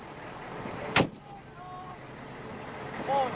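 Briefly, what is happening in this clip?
Military Humvee engine running steadily, with men's voices over it at times. The sound breaks off abruptly with a click several times.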